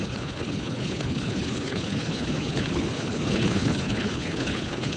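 Rain and wet snow falling on the roof and windows of a 2017 Hyundai Tucson, heard from inside the closed cabin as a steady, dense, loud noise.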